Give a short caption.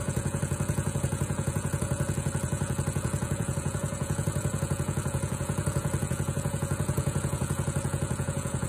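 Small single-cylinder air-cooled engine on a walk-behind garden tractor running steadily with an even firing beat, warming up after a cold start in freezing weather.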